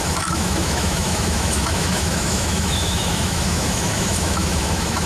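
Outdoor ambience: a steady low hum, with one sharp click about half a second in, a few fainter ticks later, and faint brief high chirps.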